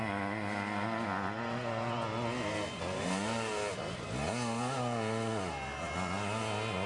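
Sidecar motocross outfit's engine revving hard. Its pitch drops and climbs again several times as the throttle is shut and opened through the downhill and the corner.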